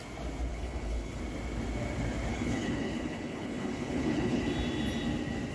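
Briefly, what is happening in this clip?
A train running past.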